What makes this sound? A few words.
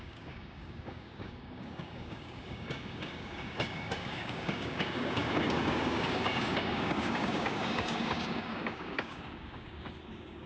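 rail motor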